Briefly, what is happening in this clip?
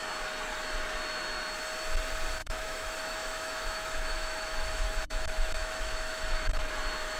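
Vax SpotWash Duo spot cleaner running with a steady motor whine and suction hiss as its hand tool is drawn over a carpet floor mat, extracting dirty water. The suction noise swells and fades as the tool is pushed and lifted, with a low rumble that comes and goes.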